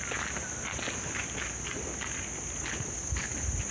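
Light, irregular footsteps on a forest path, under a steady high-pitched drone.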